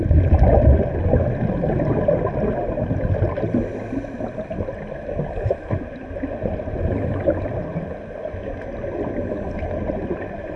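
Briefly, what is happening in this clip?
Scuba regulator exhaust bubbles gurgling underwater, picked up by a camera submerged in a swimming pool.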